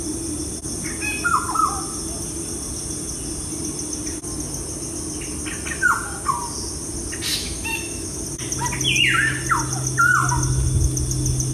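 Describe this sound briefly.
Birds chirping.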